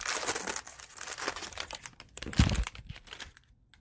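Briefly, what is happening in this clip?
Plastic cello wrapper of a Prizm football trading-card pack crinkling and tearing as it is pulled open and the wrapped stack of cards inside is peeled out.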